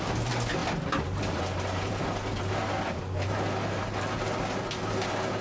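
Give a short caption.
Rally car's engine running hard, heard from inside the cabin, over a steady hiss of tyre and road noise on the wet stage surface.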